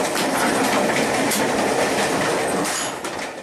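Train running at speed, heard from inside a mail car with its side door open: a steady rumble with irregular clatter of the wheels on the rails. It starts abruptly and fades away near the end.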